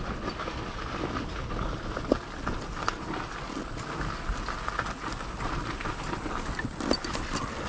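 Royal Enfield Himalayan's single-cylinder engine running at low revs as the motorcycle rolls down a loose, rocky dirt trail, with tyres crunching over stones and scattered knocks and rattles from the ride.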